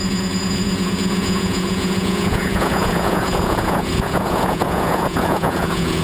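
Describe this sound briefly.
Remote-controlled camera aircraft's motors and propellers running steadily, heard from on board.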